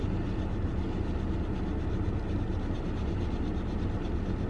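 Steady low rumble of a car heard from inside its cabin.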